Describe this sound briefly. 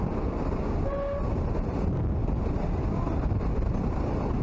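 Hurricane-force wind blowing hard as a loud, steady rush.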